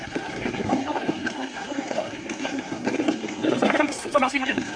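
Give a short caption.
Many voices talking at once, a general background chatter with no clear words.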